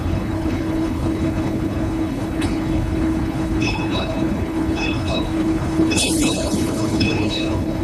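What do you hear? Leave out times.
Adtranz-Siemens A1 metro car standing at a platform with its doors open, giving off a steady hum with a held low tone.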